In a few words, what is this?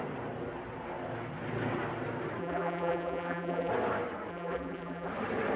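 helicopter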